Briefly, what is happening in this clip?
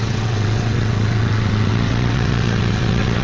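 John Deere riding lawn tractor engine running steadily while it tows a lawn aerator across the yard, growing louder as it passes close by.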